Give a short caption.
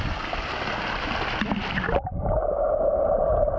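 Pool water sloshing and splashing right at a waterproof action camera's microphone.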